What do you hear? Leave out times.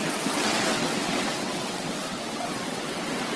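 Heavy surf breaking and churning against a harbour seawall.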